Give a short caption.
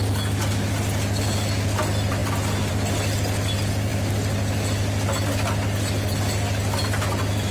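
Rotary glass-bulb forming machine running: a steady mechanical hum with many small clinks and clicks from the moving chucks and glass.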